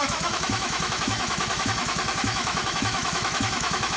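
BMW S52 inline-six being cranked over by its starter motor, starting abruptly, steady with a regular beat, and not catching. The engine gets no fuel or spark, even with a used replacement crankshaft position sensor just fitted.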